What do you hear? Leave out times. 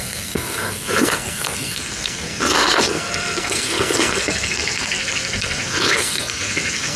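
Wet mouth sounds of gnawing meat off a braised duck held in the hands.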